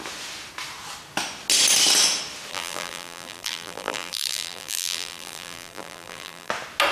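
Metal hand tools clinking and clattering: a ratchet with a 24 mm socket being handled and fitted to a front differential's fill plug. There are several sharp clinks and a louder rattling clatter about one and a half seconds in.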